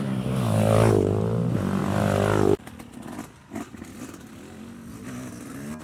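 Dirt bike engine revving loudly as the bike rides up close and past, its pitch sweeping, loudest about half a second in. It cuts off suddenly just before two and a half seconds in, giving way to a quieter dirt bike engine revving unevenly on a steep climb.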